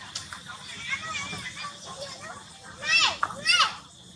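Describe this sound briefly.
Long-tailed macaque squealing: soft wavering high calls.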